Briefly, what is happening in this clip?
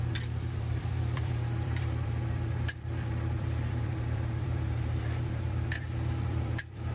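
A steady, loud, low machine hum.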